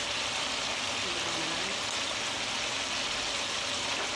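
Hot oil sizzling steadily in a skillet as galunggong (round scad) fish deep-fry.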